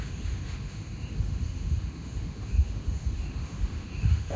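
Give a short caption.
Crickets and other insects chirring steadily, with scattered bird chirps and a low background rumble.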